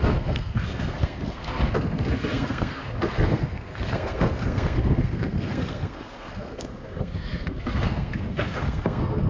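Wind buffeting the microphone over splashing water as a kayak is paddled hard into a choppy sea, the level surging with the paddle strokes and the chop. Two sharp clicks are heard, one about half a second in and one near seven seconds.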